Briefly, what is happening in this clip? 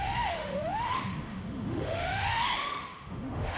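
NewBeeDrone Smoov 2306 1750 kV brushless motors on a 6S FPV quadcopter whining.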